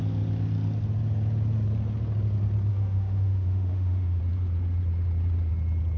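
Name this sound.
car engine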